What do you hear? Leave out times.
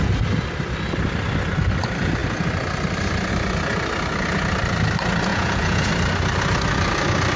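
A low engine idling steadily.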